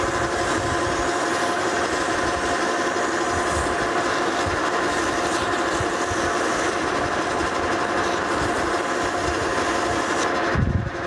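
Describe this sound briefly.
Monarch 16-inch Model K metal lathe running with a steady whine while emery cloth rubs against the spinning steel pin, a steady rasping hiss. The sound briefly dips.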